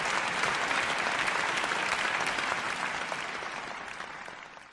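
Theatre audience applauding, a dense, even clapping that fades away over the last couple of seconds.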